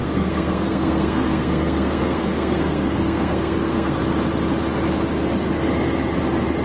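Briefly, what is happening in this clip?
Rice combine harvester running steadily while it cuts and threshes rice, heard from the operator's seat: a loud, even engine and machinery drone with a constant whine over it.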